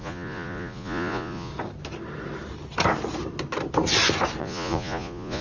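Paper pages of a large illustrated book being turned by hand, with swishes of paper about two and a half and three and a half seconds in.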